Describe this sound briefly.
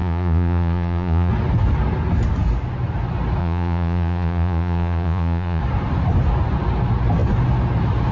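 Steady low rumble of a car's tyres and engine at highway speed, heard from inside the car's cabin.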